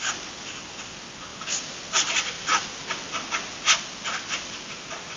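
A felt-tip marker writing on paper: faint, short scratching strokes, sparse at first and coming thicker from about a second in.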